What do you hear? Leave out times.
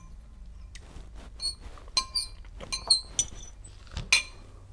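Metal fork clinking against a glass bowl while stirring and picking up noodles: repeated sharp clinks with short ringing tones.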